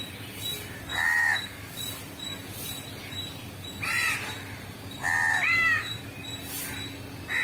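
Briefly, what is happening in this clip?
Crow cawing.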